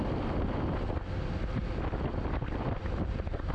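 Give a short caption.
Steady wind rush buffeting the microphone of a rider on a moving motorcycle, with the bike's running and road noise low underneath.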